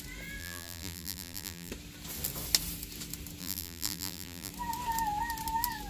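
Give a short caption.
An animal making drawn-out, wavering calls.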